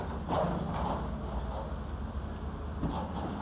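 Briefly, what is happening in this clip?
Heavy diesel engines of excavators and dump trucks running with a steady low rumble, with scattered knocks and clatters of rock.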